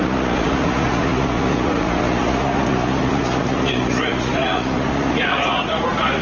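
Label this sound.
machine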